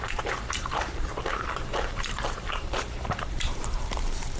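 Close-miked chewing and crunching of spicy cabbage kimchi with rice: irregular crisp crunches as the cabbage is bitten and chewed, with another bite taken near the end.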